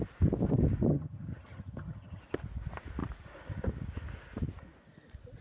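Footsteps on a rocky mountain path, irregular short steps on stone slabs and loose stones, over faint wind.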